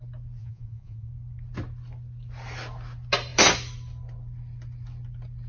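Metal clinking and knocking as a motorcycle shock absorber is handled and set into a steel bench vise, with two sharp clinks about three seconds in, over a steady low hum.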